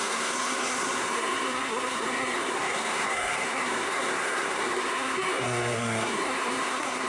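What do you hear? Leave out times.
Remington hand-held hair dryer running with a steady rush of air and motor hum.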